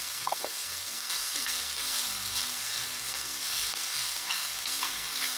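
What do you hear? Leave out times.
Shimeji mushrooms, and later broccoli, sizzling in hot oil in a cast-iron skillet over a wood fire.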